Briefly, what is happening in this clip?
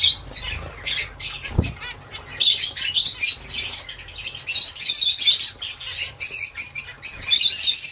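Zebra finches calling in dense, high, raspy chatter and fluttering their wings, in bursts with short lulls.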